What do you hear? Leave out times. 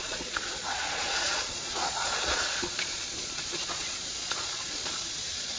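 Close-up eating: soft chewing and mouth sounds with a few sharp clicks, over a steady high hiss that grows slightly louder.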